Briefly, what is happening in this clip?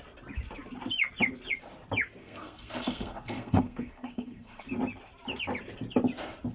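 White giant quail in a wire cage giving short, high, falling chirps in quick runs of two to four. Scattered knocks and rattles of the wire cage come as a bird is put inside.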